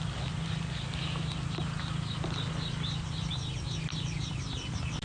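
Hands handling sticky rice and grilled fish on lotus leaves: a few sharp clicks over a steady low hum. A quick, even run of high chirps sounds about halfway through.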